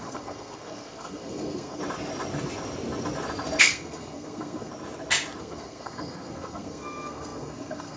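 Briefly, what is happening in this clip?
Night chorus of frogs and insects calling steadily.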